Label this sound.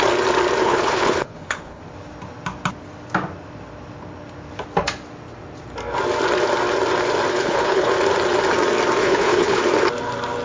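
kitchen appliance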